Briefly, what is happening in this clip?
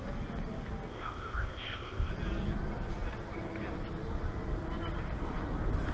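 Softball bat striking a pitched ball: one sharp crack late on, with distant players' voices around it.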